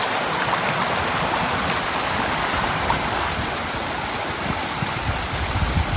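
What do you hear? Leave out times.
Mountain stream running over rocks and small cascades: a steady rushing, splashing hiss of water.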